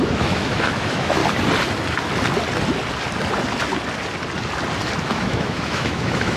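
Wind buffeting the microphone over choppy water, with small waves lapping against a sloped concrete embankment.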